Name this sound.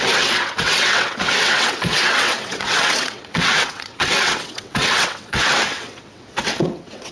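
scraping tool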